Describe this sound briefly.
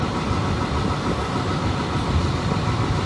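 Steady low rumble of vehicle noise.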